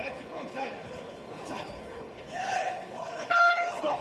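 End-of-round horn in an MMA arena: one steady, loud tone that starts suddenly about three and a half seconds in, over crowd noise and shouting, signalling the end of the round.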